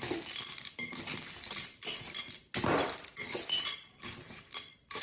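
Metal fork stirring dry pasta and shredded cheese in a glass bowl, clinking and scraping against the glass in irregular strokes, with one louder knock about three seconds in.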